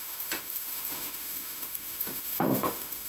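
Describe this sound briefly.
Wooden rolling pin knocking and rolling on a floured countertop as roti dough is rolled out, giving many irregular sharp clacks, over the faint steady sizzle of a roti frying in a pan.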